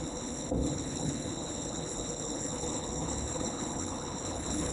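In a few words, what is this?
insects, fireworks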